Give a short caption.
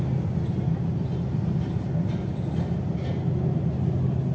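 Steady low mechanical hum, with a few faint clicks over it.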